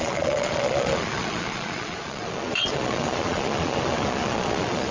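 Steady rush of a small forest stream, with a single sharp click a little under three seconds in.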